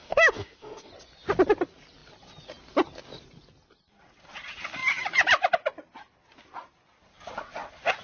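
Spotted hyena giggling: several separate yelping calls that glide up and down, a busier run of cackling calls in the middle, and a quick quavering laugh near the end.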